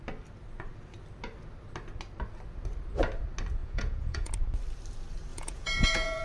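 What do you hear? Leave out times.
Chopped onions being pushed off a plate with a wooden spatula into oil in a pan: irregular clicks and crackles.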